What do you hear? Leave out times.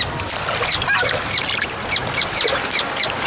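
Wetland birds calling: a dense run of short, high calls.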